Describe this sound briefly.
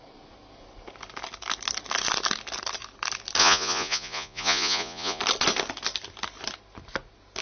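A foil trading-card pack wrapper being torn open and crinkled in the hands.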